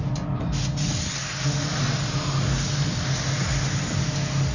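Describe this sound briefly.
Paint spray gun hissing as compressed air atomises primer onto car door panels.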